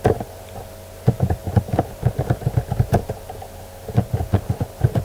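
Computer keyboard keystrokes: a single key press, then from about a second and a half in a run of quick key taps with a short pause partway through, as a new password is typed in twice at a terminal prompt. A faint steady electrical hum lies underneath.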